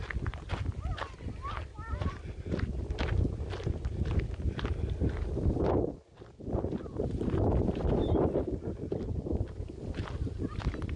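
Footsteps crunching on a gravel road at a walking pace, with wind rumbling on the microphone and children's voices calling in the distance.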